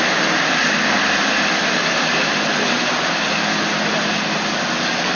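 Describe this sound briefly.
A passenger excursion boat passing close by: a steady engine hum under the rush of water from its wake, slowly fading as the boat moves away.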